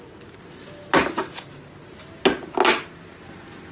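Sharp taps of a tarot card deck against a wooden tabletop. There is one tap about a second in, followed by a couple of lighter ones, then two more close together near the three-second mark.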